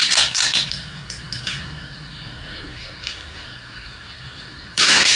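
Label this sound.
rifle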